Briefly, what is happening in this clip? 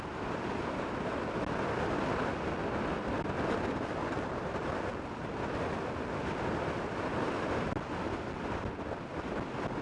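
Steady rush of wind on the microphone of a motorcycle-mounted camera at road speed, mixed with the bike's running noise, swelling a little now and then.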